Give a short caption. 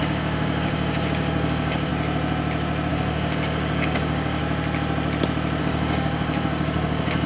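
John Deere 755 compact tractor's three-cylinder diesel engine running steadily under a faint, wavering high whine.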